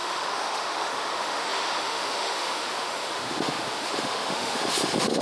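Steady wind noise on the microphone with leaves rustling. From about three and a half seconds in, a rapid crackling rattle sets in and grows loud near the end.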